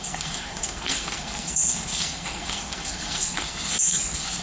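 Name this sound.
bird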